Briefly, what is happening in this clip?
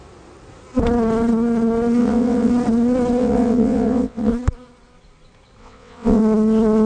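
Honeybee buzzing loudly right at the microphone in two long stretches, a steady hum that wavers slightly in pitch.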